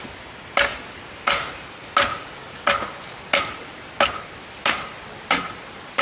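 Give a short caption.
Chopping with a blade on wood.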